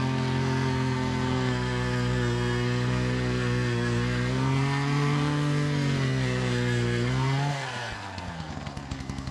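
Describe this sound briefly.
Gas-powered one-man post hole auger engine running at high speed while boring into the ground.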